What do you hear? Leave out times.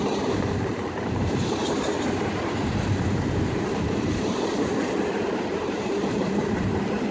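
Freight cars of an empty BNSF trash train, loaded with garbage containers, rolling past steadily, their steel wheels clacking over the rail joints again and again.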